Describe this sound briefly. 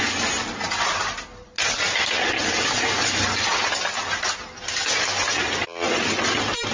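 Poker chips and coins clattering and clinking across a coin pusher's playfield as the pusher shelf shoves them, over a low steady hum.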